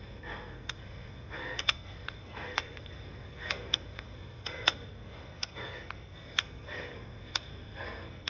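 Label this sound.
clicking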